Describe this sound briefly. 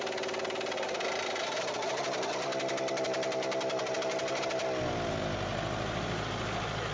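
A dog yaps several times.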